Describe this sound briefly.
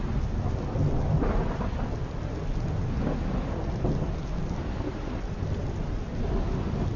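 Loud, gusting rush of noise with a deep rumble: wind buffeting the microphone.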